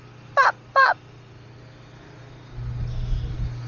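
Two short pitched vocal blips about half a second apart, then wind buffeting the microphone with a low rumble from about three seconds in.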